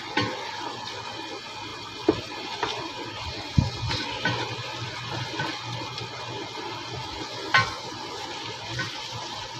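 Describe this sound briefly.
Fried bangus (milkfish) steaks simmering in sauce reducing in a pan: a low, steady sizzle with scattered crackles. A few sharp clicks of a utensil against the pan are spread through it.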